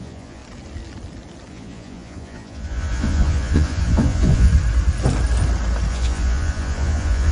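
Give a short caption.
Land Rover LR3 SUV rolling slowly down a car trailer's ramps.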